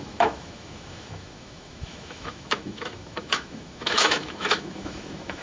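Scattered sharp metallic clicks and clacks from handling the action of a Carcano M38 short rifle as a clip of cartridges is loaded, with a quick cluster of clicks a little past the middle.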